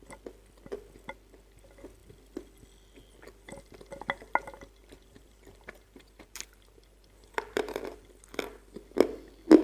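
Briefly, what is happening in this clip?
Chunks of dry Kyrgyz edible clay being chewed with crisp crunches, mixed with clicks of clay pieces knocking against a glass dish as they are picked through.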